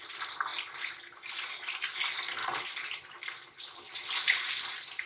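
Chicken pieces sizzling in hot oil in a karahi: a faint, steady hiss of frying with scattered small crackles.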